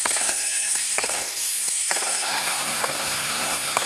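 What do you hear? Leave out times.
Angle grinder with an abrasive cut-off disc running and cutting through steel bar, a loud continuous high whine and grinding hiss.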